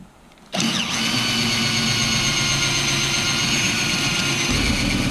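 Power drill running steadily under load, drilling out a rivet in a bus interior panel. It starts abruptly about half a second in and gets a deeper undertone near the end as it bites.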